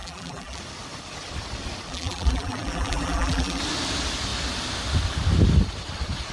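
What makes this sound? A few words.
rain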